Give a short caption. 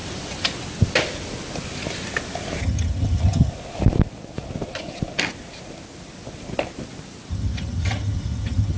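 Skateboard wheels rolling over rough concrete with a quick run of clicks over the pavement joints.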